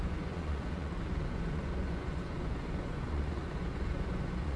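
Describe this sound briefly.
Scania DC9 nine-litre five-cylinder diesel of a Scania K94UB city bus, heard from the passenger cabin, running low and steady as the bus slows through the lower gears of its ZF Ecomat automatic and settles to idle.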